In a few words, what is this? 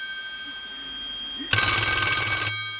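telephone bell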